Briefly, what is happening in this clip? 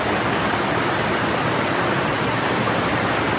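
A mountain headwater stream running over rocks and small cascades, a steady wash of flowing water.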